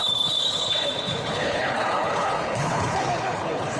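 A volleyball referee's whistle, one steady shrill blast lasting about a second just after the start, over constant players' and spectators' voices echoing in a large gym.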